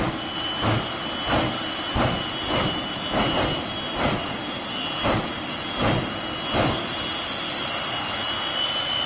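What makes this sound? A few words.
jet engine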